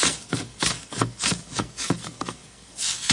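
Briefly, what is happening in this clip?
Hands pressing and poking slime, making a dense run of sharp sticky clicks and small pops.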